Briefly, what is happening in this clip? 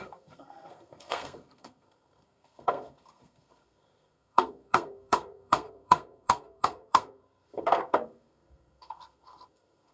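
Plastic dust-extraction pipe fittings and tools being handled on a workbench: a clatter.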